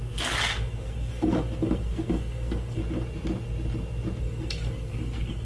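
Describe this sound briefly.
Crunching and chewing a mouthful of tiny hard Nerds-style candies (Oka Loka Nanos).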